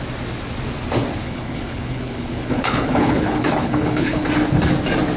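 A metal ladle clinks against an aluminium frying pan on a gas range: one clink about a second in, then a run of sharp clinks through the second half, over a steady low hum.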